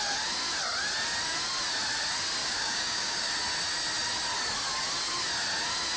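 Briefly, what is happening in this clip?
GEPRC Cinelog cinewhoop FPV drone's brushless motors and ducted propellers whining in flight over a steady rush of prop wash.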